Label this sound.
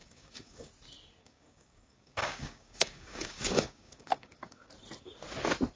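tree bark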